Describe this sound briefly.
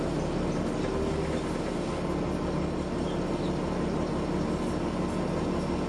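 Interior sound of a Volvo B7LA Wright Streetcar articulated bus under way: steady engine and road rumble, with the engine note sliding up and down as the bus accelerates and slows.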